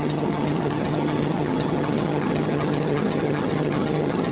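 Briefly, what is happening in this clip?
A 37-ton twin-turbocharged diesel engine running steadily, with a fast, even beat of firing strokes.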